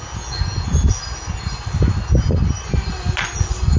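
Sparring with training axes and knives: repeated low footfall thumps on grass, and one sharp clack of the weapons striking about three seconds in. Faint short high tinkling tones sound in the background.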